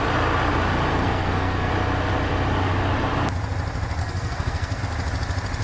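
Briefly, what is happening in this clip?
ATV (quad bike) engine running steadily while riding along a dirt trail.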